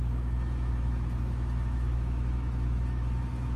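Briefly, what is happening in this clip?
Belarus MTZ 820 tractor's four-cylinder diesel engine running under load while pulling a disc plough through the soil.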